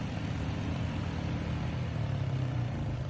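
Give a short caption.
ATV engine running steadily while the quad drives over a muddy gravel trail.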